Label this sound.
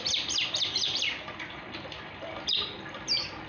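prinia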